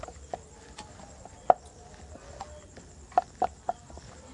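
Wooden rolling pin rolling out dough on a round wooden board, giving irregular wooden clacks and knocks, the loudest about one and a half seconds in and a quick pair near the end.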